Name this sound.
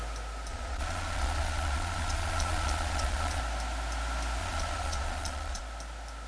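ticking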